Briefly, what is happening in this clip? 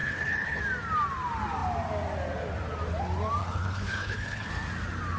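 Police car siren wailing in slow, even sweeps.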